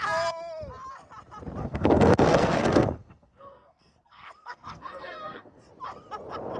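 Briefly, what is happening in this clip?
Riders on a slingshot reverse-bungee ride screaming as the capsule flies.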